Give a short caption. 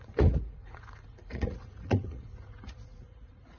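A few dull thuds and clunks of a car door and bodywork being handled.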